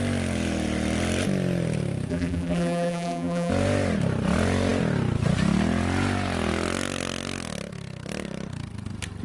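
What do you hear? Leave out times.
A pit bike's engine revving up and down again and again as the throttle is opened and shut while it is ridden around a dirt track.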